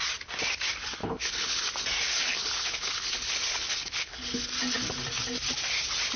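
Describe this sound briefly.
Wet sandpaper, around 1500 grit, rubbed back and forth over the painted steel strut tower in a car's engine bay, with short pauses between passes. It is wet-sanding down a rough spray-paint blend line to smooth it out.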